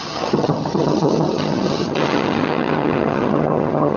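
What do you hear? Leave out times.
Firework rocket.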